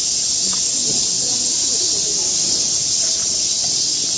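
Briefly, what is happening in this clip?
Summer cicada chorus: a steady, loud high-pitched hiss that holds level throughout.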